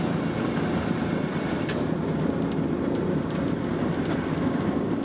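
Douglas DC-3's radial piston engine running steadily on the ground, its propeller turning, heard from inside the cabin as a loud, even drone.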